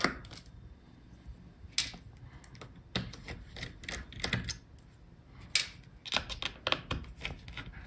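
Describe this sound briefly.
Small screwdriver turning out the screws of a laptop's copper heat-pipe heatsink: faint, irregular light clicks and ticks of metal on metal, with a few louder clusters.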